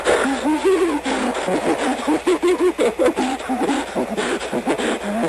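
Distorted, garbled voice-like warbling whose pitch wavers up and down several times a second, over steady tape-like hiss.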